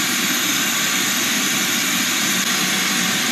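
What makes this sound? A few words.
ambient noise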